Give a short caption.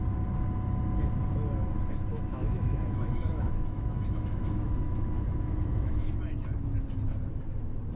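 Train running, heard inside the passenger car: a steady low rumble.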